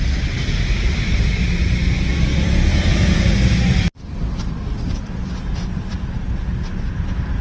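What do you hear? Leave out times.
Steady road traffic noise, a low rumble of cars passing outdoors.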